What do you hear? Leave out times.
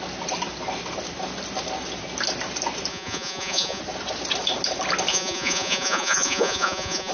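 Cat lapping water from a sink.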